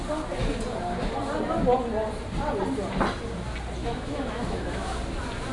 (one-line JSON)
{"title": "後龍公有零售市場, 苗栗縣後龍鎮 - Walking in the market", "date": "2017-03-24 10:05:00", "description": "Walking in the market", "latitude": "24.62", "longitude": "120.79", "altitude": "16", "timezone": "Asia/Taipei"}